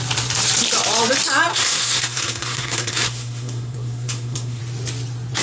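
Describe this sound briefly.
Plastic pump and dropper tops clicking and clattering against one another and a stainless steel bowl as they are handled and set down, in irregular clicks over a steady low hum.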